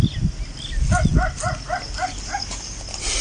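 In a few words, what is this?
animal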